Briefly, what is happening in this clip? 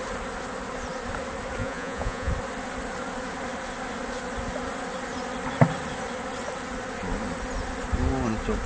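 A colony of honey bees buzzing steadily from an open hive, with a few short knocks.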